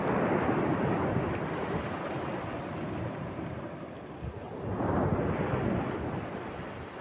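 Small ocean waves breaking and washing up a sandy beach, two surges about five seconds apart, each fading slowly, with wind rumbling on the microphone.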